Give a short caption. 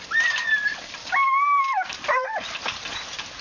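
A pack of foxhounds in full cry on the hunt, many hounds baying at once. Their overlapping calls rise and fall in pitch, with a few longer, steadier notes among them.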